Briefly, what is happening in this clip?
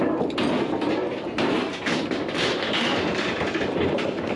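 Overland 4x4 on the move: steady road and wind noise with constant rattling and knocking.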